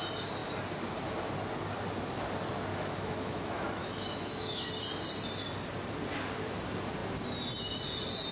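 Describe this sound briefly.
E4 series double-deck Shinkansen running slowly over the tracks with a steady rumble of wheels and running gear.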